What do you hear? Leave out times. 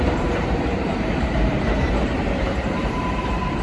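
A train rumbling along the tracks.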